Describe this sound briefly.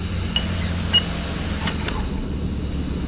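Inside the cockpit of a Beechcraft Bonanza, its piston engine and propeller running at low power in a steady drone that sags slightly in pitch as the power comes off in the flare.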